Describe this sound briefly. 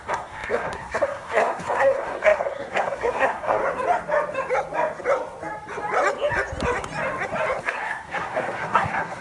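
A group of small dogs barking and yipping continuously, many barks overlapping, heard faintly.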